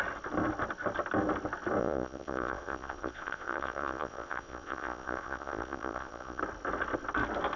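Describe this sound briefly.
Muffled underwater river current heard through a GoPro's waterproof housing, with a dense patter of small clicks and knocks from the trap.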